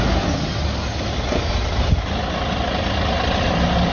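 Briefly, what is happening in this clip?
Heavy diesel engines of a bulldozer and dump truck running at work.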